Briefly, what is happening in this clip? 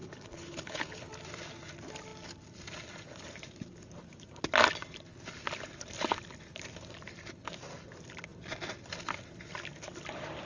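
Hands crumbling and squeezing lumps of gritty red dirt in a tub of muddy water: wet sloshing and dribbling with many small crackles.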